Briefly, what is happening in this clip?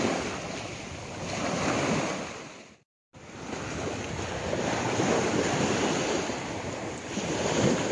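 Small waves breaking and washing up a sandy beach.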